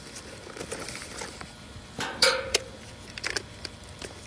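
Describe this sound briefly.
A zipper pulled in several short rasping strokes.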